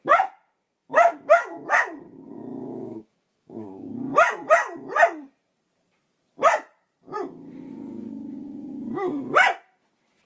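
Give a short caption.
Dog barking in short runs of one to three barks, with long low growls held between the runs.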